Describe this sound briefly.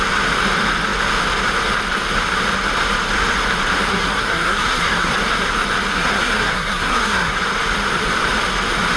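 Sport motorcycle cruising at road speed: steady engine running and rushing wind noise.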